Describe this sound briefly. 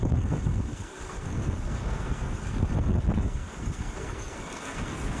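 Strong storm wind gusting and buffeting the phone's microphone.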